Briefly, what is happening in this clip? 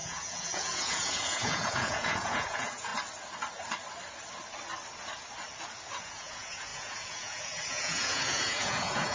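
Battery-powered toy trains running on plastic track over a hard tiled floor.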